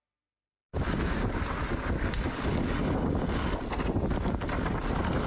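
After about a second of silence, wind buffeting a rider-mounted camera's microphone starts suddenly and runs loud while descending a mountain bike trail, mixed with frequent knocks and rattles of the bike over rough ground.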